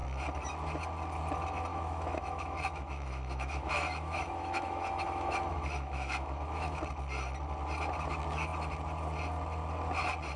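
Quad-bike ATV engine running loud as it rides along a dirt trail. Its pitch rises and falls as the throttle opens and closes.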